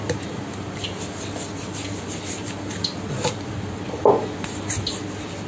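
Hands quietly working kneaded dough, soft rubbing and small taps as a dough ball is pinched off and handled, with one sharp knock about four seconds in.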